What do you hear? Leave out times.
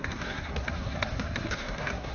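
Child's ankle skip ball toy in use on a hard outdoor court: the plastic ball swinging around and clattering over the surface.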